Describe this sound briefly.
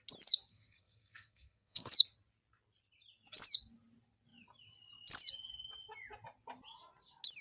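Female white-eye (pleci) calling.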